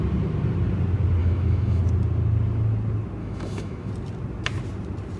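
A low, steady mechanical hum that stops about three seconds in, followed by a couple of light clicks.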